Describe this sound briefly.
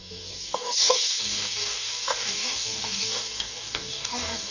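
Grated onion sizzling in hot olive oil in a nonstick pot, with a wooden spoon repeatedly stirring and scraping the bottom.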